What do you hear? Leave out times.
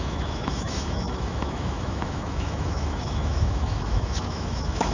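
A tennis racket striking the ball on a serve.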